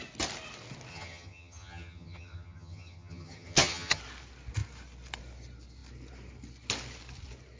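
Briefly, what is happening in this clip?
Scattered sharp snaps and rustles of orange-tree leaves and twigs, about eight of them.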